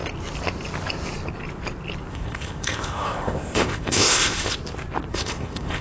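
Close-miked eating of sauced boneless fried chicken: soft chewing and small wet clicks, with one louder crunchy bite about four seconds in.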